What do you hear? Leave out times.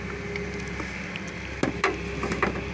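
Steady low mechanical hum.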